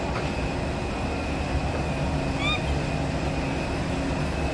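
Steady low rumble and hum of aircraft and airport ground equipment, heard from inside an enclosed jet bridge, with a faint steady high whine. A short rising chirp about two and a half seconds in.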